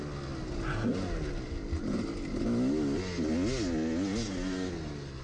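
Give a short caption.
Two-stroke Yamaha YZ250 dirt bike engine ridden hard.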